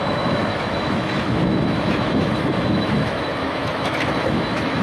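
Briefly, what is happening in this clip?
Jet engines of a Boeing 767-300ER at taxi power: a steady rushing hiss with a faint high whine.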